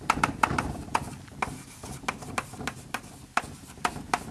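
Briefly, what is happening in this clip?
Irregular light taps and scratchy rubbing, like someone writing, over a low room hum.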